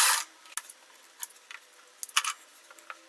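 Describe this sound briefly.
Sewing machine stitching in three short runs as pairs of quilt squares are fed through one after another.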